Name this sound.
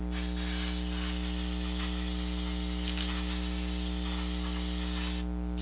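aerosol spray can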